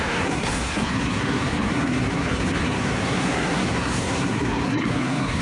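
Steady machinery noise of a garment-sewing workshop: a constant low drone and hiss, with a few light clicks.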